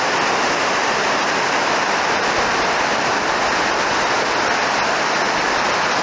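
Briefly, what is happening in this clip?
Fast mountain river rushing through whitewater rapids close by: a steady, unbroken rush of water.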